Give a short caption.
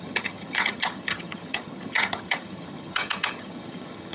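Irregular sharp clicks and scraping taps of a small metal spatula digging pressed eyeshadow out of a plastic compact. They come in two busy clusters with quieter gaps between.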